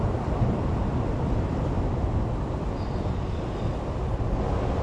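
Ocean surf washing over a rock ledge, with wind buffeting the microphone: a steady, deep rumble of rushing water.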